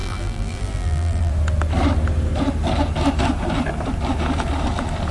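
Radio-controlled model airplane landing: its motor note falls in pitch, then from about one and a half seconds in its wheels make a loud, rough rasping rattle as it rolls over the dirt strip.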